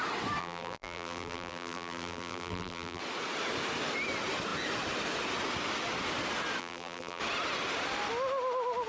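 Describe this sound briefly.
Small waves breaking and washing up the sandy shore, a steady rush of surf.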